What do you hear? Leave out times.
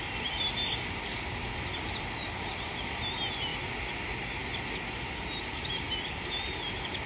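Wild birds calling in short, scattered chirps and twitters over a steady high-pitched hum and a low background hiss.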